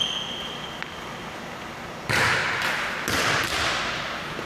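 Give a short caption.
A volleyball being hit and passed on the forearms.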